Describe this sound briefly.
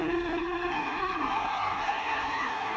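2005 Yamaha R6's 600 cc inline-four running hard at high revs, its pitch rising and falling with the throttle, with three brief sharp dips in revs. Wind rush sits under the engine.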